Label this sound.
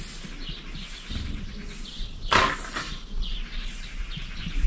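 bird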